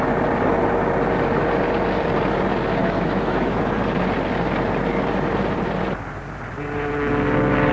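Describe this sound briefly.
Steady machinery noise with a constant hum as a ship loader pours copper concentrate down its chute into a ship's hold.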